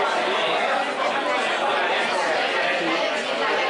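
Steady hubbub of many people talking at once in a large dining room, overlapping voices with no single speaker standing out.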